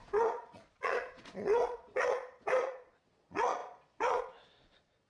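Large dog barking at a toy ball in play: seven short barks, about one every half second, stopping near the end.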